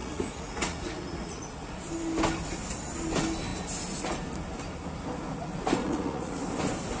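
A passenger train coach rolling slowly through a station yard, heard from its open doorway: a steady rumble of wheels on rail with scattered sharp clacks as the wheels cross rail joints and points.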